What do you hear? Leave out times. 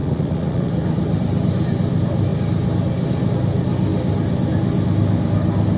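Diesel locomotives of an approaching freight train, a KCSM GE Evolution-series and EMD pair, heard as a low steady rumbling drone from far off.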